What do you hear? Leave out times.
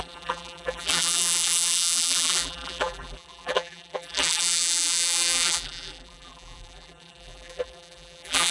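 MIG spool gun welding aluminium.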